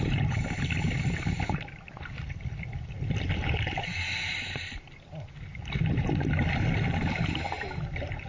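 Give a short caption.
Scuba diver breathing through a regulator underwater.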